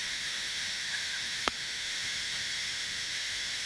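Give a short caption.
Waterfall close by, water pouring steadily into a pool: an even, high rushing noise.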